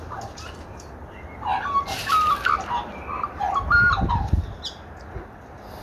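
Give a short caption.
Australian magpies calling.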